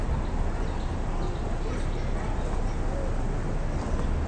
Peachtree Dunwoody Rd, Atlanta, GA, USA - Little Nancy Creek Park
In front of the Little Nancy Creek Park play area. The parking lot is behind the recorder and children are heard playing at the playground. A louder group of children is heard along the park path to the left and in front of the recorder. Adults are heard talking amongst themselves. Leaves blow across the ground in the wind. Minor EQ was used to cut out a little bit of the traffic rumble.
[Tascam Dr-100mkiii & Primo Em272 omni mics]
Georgia, United States, 21 February 2021